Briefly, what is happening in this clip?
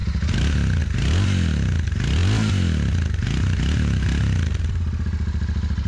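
Royal Enfield Interceptor 650's parallel-twin engine starting up and idling steadily.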